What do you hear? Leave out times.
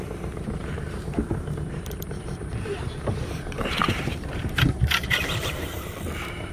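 Boat's outboard motor running steadily, with scattered knocks and clicks from handling the rod and baitcasting reel during the fish fight.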